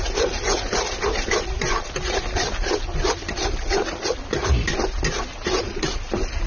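Metal spatula stirring and scraping a spice masala frying in oil in a metal wok (kadai): repeated scrapes against the pan, about three a second, over a steady sizzle.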